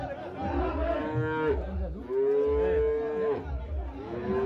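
Young cattle mooing: three long, steady calls, each lasting over a second, one after another.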